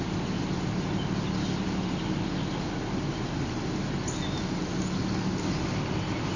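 A car's engine and tyres running, heard from inside the moving car: a steady low rumble.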